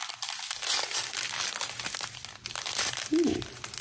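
Clear plastic zip bags of diamond-painting drills crinkling in the hands as they are turned over and handled, a dense, irregular run of crackles.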